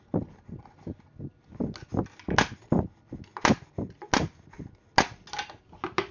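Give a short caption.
Pneumatic brad nailer firing brads into 3/4-inch particle board: sharp shots in quick, irregular runs with short pauses between.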